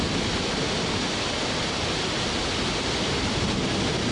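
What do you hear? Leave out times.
Steady, loud rushing noise of rough, choppy sea and wind, with no distinct events.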